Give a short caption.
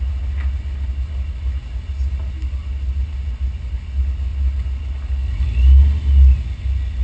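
Low, steady rumble of a 392 Hemi V8 idling while the car sits stopped.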